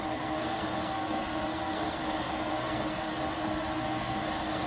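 Warner & Swasey No. 3 ram-type turret lathe running, a steady mechanical hum with a few held tones from its motor and drive.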